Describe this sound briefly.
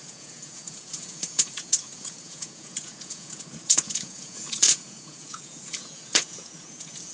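Open wood fire crackling, with irregular sharp pops over a faint steady hiss.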